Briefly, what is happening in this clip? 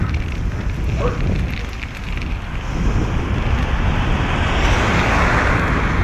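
Wind buffeting the microphone of a camera moving along a road, a steady heavy rumble.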